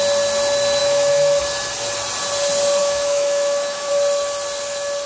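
Canister vacuum cleaner running, with a steady motor whine over a hiss of rushing air.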